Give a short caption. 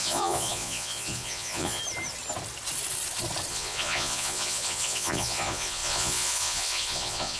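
Sliced onions and whole spices sizzling in hot oil in an aluminium pot as they fry to brown, stirred with a wooden spoon that knocks against the pot now and then.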